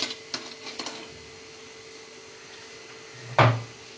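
Metal idli stand knocking against the steamer pot as it is lowered into the hot water: a few light clinks, then one heavier clunk near the end.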